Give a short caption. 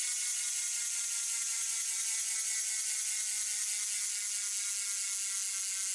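Hope rear hub freewheeling: its ratchet pawls buzz loudly as the wheel spins freely.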